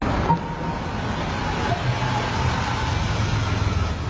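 Steady city street traffic noise, a continuous low rumble of vehicles, with a short sharp sound about half a second in.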